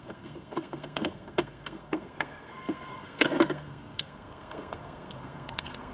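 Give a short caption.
Irregular clicks and knocks of plastic dashboard trim and a screwdriver as a car's glovebox is fitted and screwed into place.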